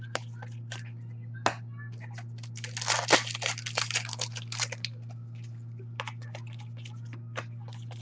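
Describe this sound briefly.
Trading cards handled and sorted by hand: short clicks and taps as cards are snapped together and set down on a glass counter.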